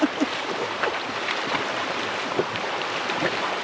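Neoprene work boots wading and splashing through a shallow, rippling stream, irregular splashes over the steady rush of the running water.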